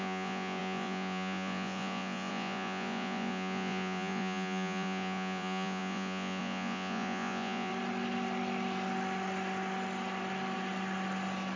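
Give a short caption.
CNC milling machine spindle running with an end mill cutting a pocket in cast iron: a steady machine hum with a constant pitch over the hiss of the cut.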